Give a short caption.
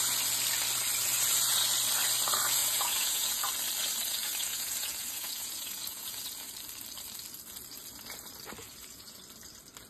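Battered sheepshead fillets frying in a pan of hot oil: a steady, loud sizzle.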